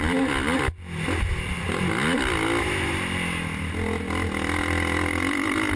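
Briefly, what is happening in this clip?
Suzuki LTR450 quad's single-cylinder four-stroke engine revving up and down over and over as it is ridden hard over dirt.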